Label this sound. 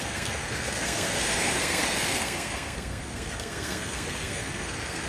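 water waves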